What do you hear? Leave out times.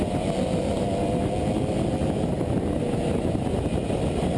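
Dirt bike engine running under way, its revs rising and falling with the throttle, heard close from the rider's helmet.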